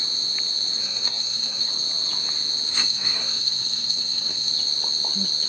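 Insects trilling: a steady, high-pitched, unbroken chorus, with a few faint clicks.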